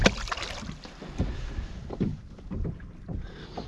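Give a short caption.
Scattered small clicks, knocks and rustles of hands working a lure and fishing line free from where it is tangled in a kayak's mesh seat, over a low wind rumble on the microphone.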